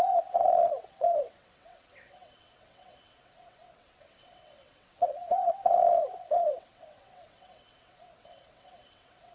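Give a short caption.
Spotted dove (Streptopelia chinensis) cooing.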